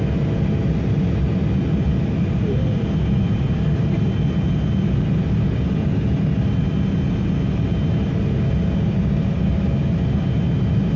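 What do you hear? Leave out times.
Cabin noise of an Embraer 170 climbing just after takeoff, heard from inside over the wing. Its GE CF34-8E turbofans are at climb thrust: a loud, steady deep rumble with faint steady whining tones above it.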